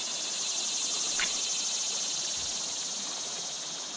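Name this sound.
river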